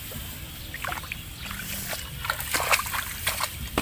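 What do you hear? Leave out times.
Footsteps wading and splashing through a flooded rice paddy, with rice plants brushing and rustling against legs and clothing in an irregular run of swishes and splashes.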